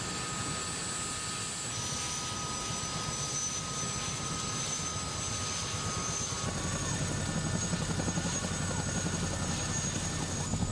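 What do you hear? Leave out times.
CH-47F Chinook tandem-rotor helicopter running on the ground, its twin turboshaft engines giving a steady high whine over the rotor noise.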